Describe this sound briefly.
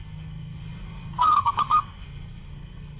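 Zebra dove cooing.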